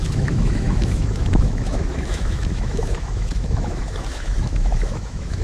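Strong wind buffeting the microphone, with water splashing as a kayak paddle strokes beside an inflatable kayak and a few short knocks.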